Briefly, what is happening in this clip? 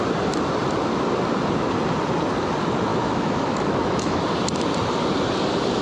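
Steady rush of fast river water tumbling over riffles and rocks, with now and then a faint click.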